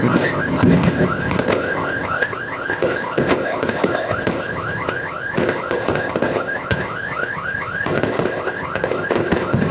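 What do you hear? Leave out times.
Aerial fireworks shells bursting with loud bangs.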